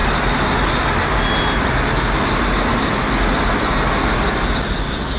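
Steady hum of road traffic from the street below, with no single vehicle standing out.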